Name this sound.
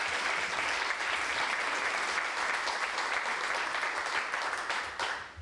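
audience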